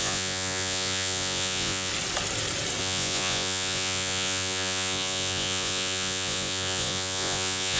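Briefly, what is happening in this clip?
Minced meat and vegetables frying in oil in a non-stick pan, a steady sizzle, while a metal spoon stirs and scrapes through the mixture with occasional light clicks against the pan.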